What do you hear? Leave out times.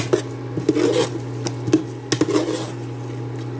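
A metal spoon stirring a thick spaghetti sauce in a pot, with irregular scrapes and clinks against the pot's sides, over a steady low hum.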